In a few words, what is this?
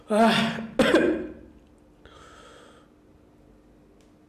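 cough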